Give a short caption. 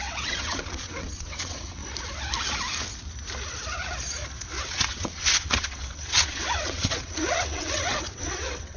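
Electric RC rock crawler crawling over rocks and dry leaves.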